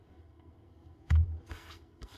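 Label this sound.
compressed air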